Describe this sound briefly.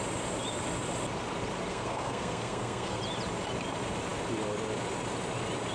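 Outdoor field ambience: a steady high-pitched drone with a few faint short chirps.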